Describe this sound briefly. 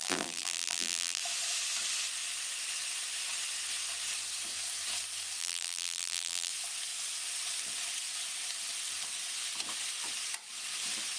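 Thin-sliced pork and onion sizzling steadily in a frying pan, with wooden chopsticks scraping and clicking against the pan now and then as the meat and onion are stirred.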